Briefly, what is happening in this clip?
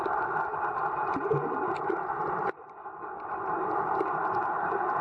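Steady, muffled underwater noise from a camera in a waterproof housing, with a few held resonant tones and faint scattered crackles.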